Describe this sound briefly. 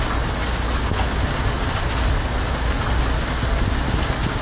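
Rain falling steadily in a thunderstorm, a dense even hiss with scattered sharp taps of drops striking close by.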